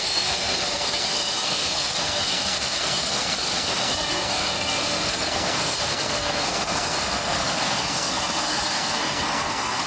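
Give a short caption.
Panavia Tornado's twin RB199 turbofans running at taxi power: a loud, steady jet whine with several high held tones over a rushing hiss.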